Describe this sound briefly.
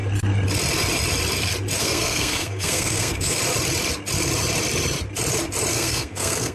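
Wood lathe turning a wooden blank while a hand-held turning tool cuts into it: steady scraping and hissing of the tool shaving the spinning wood, broken by many brief breaks.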